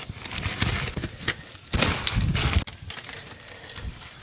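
Aluminium foil crinkling and crackling as gloved hands fold and squeeze it, with irregular small clicks and a louder stretch of rustling about one and a half seconds in.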